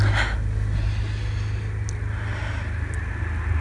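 A person sniffing a fleece blanket: one short breathy sniff near the start, over a steady low hum.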